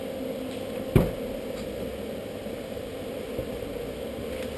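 A steady low mechanical hum, with one sharp knock about a second in.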